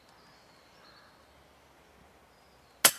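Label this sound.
air rifle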